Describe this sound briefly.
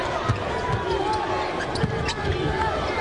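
Game sound from a college basketball game on a hardwood court: a basketball bouncing in a series of separate knocks, shoes squeaking briefly a few times, over the steady noise of an arena crowd.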